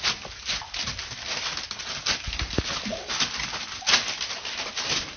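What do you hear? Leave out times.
Puppies' and adult Labradors' paws and claws pattering and scuffing irregularly on a paper-covered floor, with the paper rustling.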